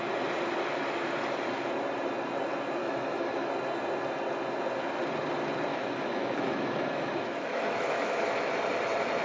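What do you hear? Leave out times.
Metal-working lathe running steadily, its spindle and gear drive whirring as a metal hub is turned.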